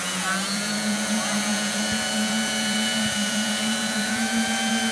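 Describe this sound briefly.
Hexacopter's six brushless motors driving 11x5-inch props in a low hover, a steady buzzing hum whose pitch wavers up and down as the flight controller adjusts the motor speeds.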